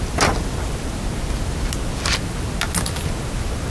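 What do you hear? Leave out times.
A slim metal tool and long fingernails tapping and ticking on paper as small gold stickers are set onto a scrapbook page: many light quick ticks.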